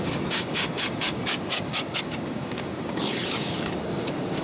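Metal clam gun being worked down into wet beach sand in a quick run of about eight rhythmic pulses, then a short sucking rush as the tube and its sand core are pulled up a little past halfway. A steady rushing noise runs underneath.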